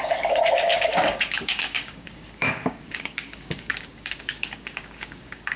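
Refrigerator door water dispenser running water into a glass for about a second and a half. After that comes a sharp knock, like the glass being set down, and then a run of small clicks and taps as supplements are handled.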